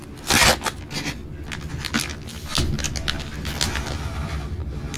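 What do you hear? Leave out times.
Fingers handling and tapping a flat cardboard model kit in a clear plastic bag: a soft scratchy rustle of plastic, broken by a few sharp taps.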